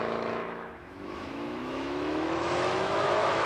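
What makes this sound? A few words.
car exhaust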